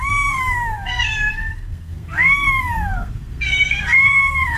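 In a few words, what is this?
kitten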